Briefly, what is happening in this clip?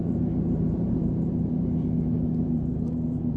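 Passenger train running, heard from inside the carriage.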